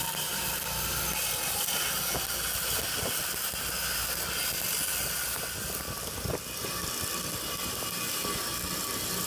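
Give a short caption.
Stick-welding arc crackling as a rod is run on a steel pipe joint, over the steady running of an engine-driven welding machine.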